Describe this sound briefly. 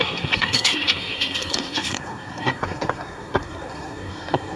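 Irregular small clicks and ticks of a hand screwdriver working the screws of a concealed metal cabinet-door hinge, over a steady background hiss.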